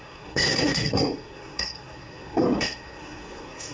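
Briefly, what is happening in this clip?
Glass bowls with steel spoons in them clinking as they are picked up and set down, several separate clinks with a short bright ring.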